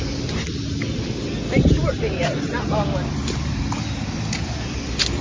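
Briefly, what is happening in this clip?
A steady low rumble of street traffic.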